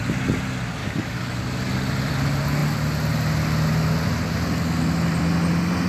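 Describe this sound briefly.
Sports and custom cars pulling away one after another, their engines accelerating with the pitch climbing and dropping at each gear change. There are several short passes, and the sound breaks off abruptly at each cut.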